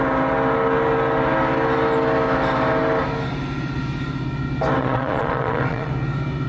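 An approaching Metra commuter train's multi-chime air horn sounds the grade-crossing signal. It gives a long blast, then a short blast about five seconds in, then another long blast starting near the end. Each blast is a steady chord of several notes, with a low rumble underneath.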